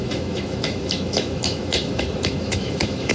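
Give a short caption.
A quick, irregular run of sharp clicks and taps.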